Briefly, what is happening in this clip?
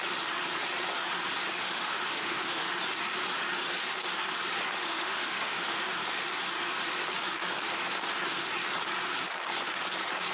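Steady running noise of a vehicle on the move: an even engine-and-road drone with a constant low hum.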